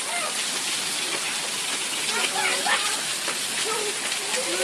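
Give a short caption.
Heavy rain falling steadily on pavement and gravel, with short voices and higher-pitched calls breaking in now and then.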